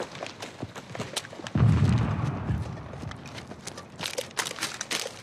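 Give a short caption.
A series of thuds, knocks and clattering impacts.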